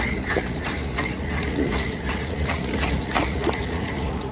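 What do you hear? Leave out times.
Fishing reel being cranked to retrieve line.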